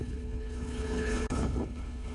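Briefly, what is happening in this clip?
SRT CSR diesel-electric locomotive 5103 running at low power while it shunts slowly, its engine giving a steady hum over a heavy low rumble.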